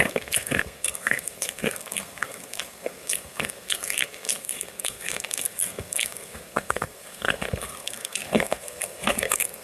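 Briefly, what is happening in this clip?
A KitKat-shaped bar of black slate pencil being bitten and chewed close to a clip-on microphone: a steady run of crisp crunches and cracks.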